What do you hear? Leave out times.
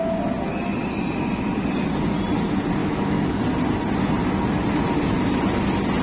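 Diesel locomotive pulling a passenger train into the platform: a steady, loud engine drone over the noise of wheels on rails.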